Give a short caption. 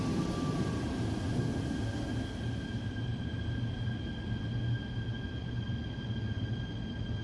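Seoul Subway Line 4 electric train pulling into the station and slowing to a stop: a steady rumble of wheels on rail, with whines that fall in pitch as it slows.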